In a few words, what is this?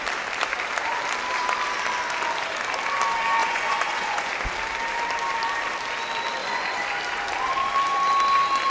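audience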